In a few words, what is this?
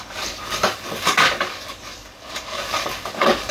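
Christmas tree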